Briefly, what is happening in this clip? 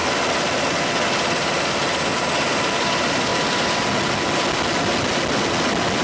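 Steady noise of a helicopter in flight, heard from aboard: an even rush with a constant whine running through it.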